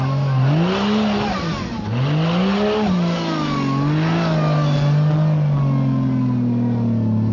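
An off-road 4x4's engine revving up and falling back several times, then holding at a steady speed from about five and a half seconds in.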